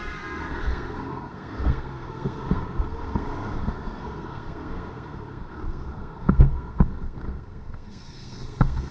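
Motocross dirt bike engines revving, rising in pitch over the first second or so, over a steady low rumble. Sharp thumps come about two-thirds of the way through and again near the end.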